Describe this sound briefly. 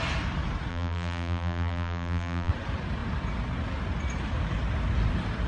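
City street traffic: a steady rumble of vehicles on the road.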